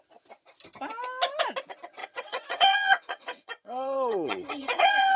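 Chickens clucking and squawking: several drawn-out calls, some rising and falling, with short sharp clucks in between.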